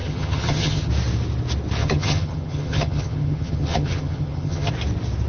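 Scissors cutting fringe strips into a thin plastic tablecloth: faint, irregular snips, roughly one a second.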